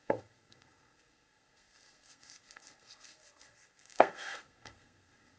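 Knife trimming fat off raw lamb necks on a cutting board: faint scraping strokes of the blade, with two sharp knocks, one just after the start and a louder one about four seconds in.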